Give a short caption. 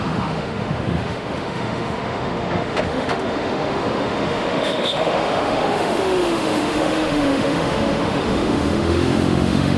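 Highway traffic passing: a tour bus, cars and motorcycles going by, with engine notes gliding in pitch as vehicles pass.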